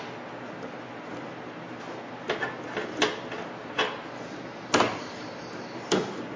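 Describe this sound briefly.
Scattered sharp clicks and light knocks, about nine spread unevenly, as hands refit the wire connectors on the new high-voltage capacitor inside an opened microwave oven.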